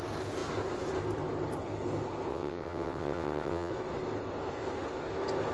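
A car's engine and tyre noise heard from inside the moving car, a steady low hum.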